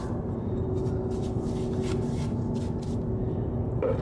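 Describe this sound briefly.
Paintbrush scrubbing a starter motor's metal front cover in solvent, with scattered small clicks and knocks as the part is turned over the basin, over a steady low hum.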